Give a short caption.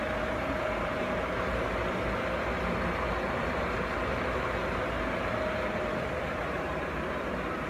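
MerCruiser 3.0-litre four-cylinder inboard engine idling steadily, with a thin steady whine over the running.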